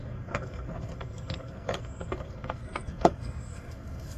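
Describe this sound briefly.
Small clicks and taps of a hand screwdriver driving the screws of a zinc anode into a boat's trim tab, over a steady low rumble.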